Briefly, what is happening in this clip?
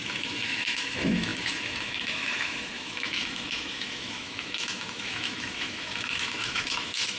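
Soft tofu stew simmering in a pot on a gas burner, with scattered light taps.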